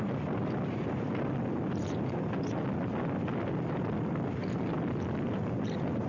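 Heavy wind buffeting the microphone over a steady rush of road and engine noise from a vehicle moving at speed.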